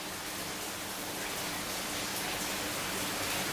Fontoy, France - Havange schaft
Very busy and noisy ambience below the Havange schaft. The pumps are turning hard and there's a powerful downfall of water.